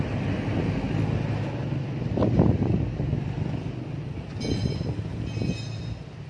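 Plastic front body panels of a Yamaha NMAX scooter being handled and pressed back into place, with a few knocks about halfway through and two short squeaks near the end, over a steady low hum.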